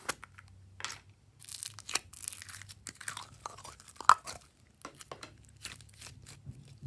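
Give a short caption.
Slime being stretched and squished by hand, giving irregular crackling and popping clicks.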